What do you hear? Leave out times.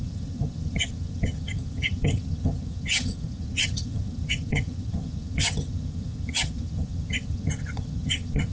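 Apple Pencil tip tapping and clicking on the glass screen of an iPad Pro while drawing.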